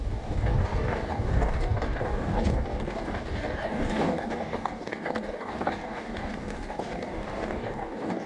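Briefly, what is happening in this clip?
Enduro mountain bike riding down a loose, rocky dirt singletrack: tyres crunching over dirt and stones, with the bike rattling in short clicks and knocks.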